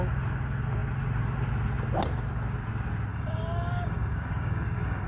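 A single sharp crack of a driver clubface striking a golf ball off the tee, about two seconds in, over a steady low hum.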